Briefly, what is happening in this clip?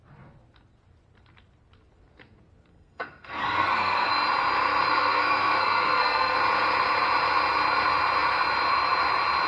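A few light clicks.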